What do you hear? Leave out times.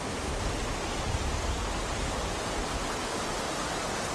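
Ocean surf: waves breaking and washing onto a beach in a continuous rushing wash that swells and eases as each wave breaks.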